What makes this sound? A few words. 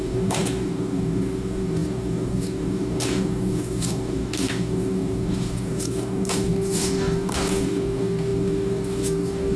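trading cards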